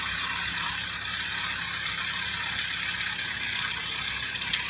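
Engine of a truck-mounted crane running steadily, a low even rumble under a steady hiss, with a few faint clicks.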